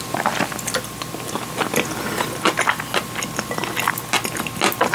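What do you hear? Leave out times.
Close-miked eating: a wooden spoon scraping a ceramic bowl, and chewing of curry rice with many wet mouth clicks.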